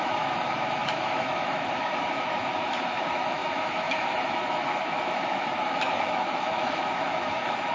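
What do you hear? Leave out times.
Thin potato slices deep-frying in hot oil in a wok.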